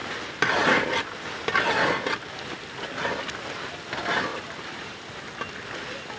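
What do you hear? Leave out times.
A long metal ladle stirring thick carrot halwa of grated carrot, milk and sugar in a large cooking pot.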